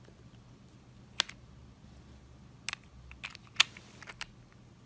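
Several short, sharp plastic clicks and taps, about five spread over a few seconds, as i12 TWS wireless earbuds are handled and seated into their plastic charging case.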